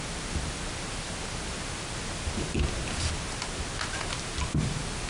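Big Bite hand punch clacking as its jaws are squeezed shut to punch holes through paper envelopes: three short sharp clicks in the second half.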